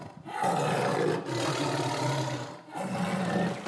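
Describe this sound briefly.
Tiger roaring, several long roars one after another with short breaks between them.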